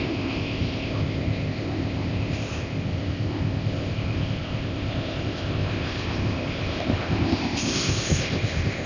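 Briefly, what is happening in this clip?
Double-stack intermodal well cars rolling past: a steady rumble of steel wheels on the rails, with a few brief high-pitched wheel squeals.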